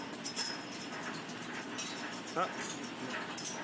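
Two kittens play-fighting in loose straw: steady rustling and scuffling of the straw, with a short vocal sound about two and a half seconds in.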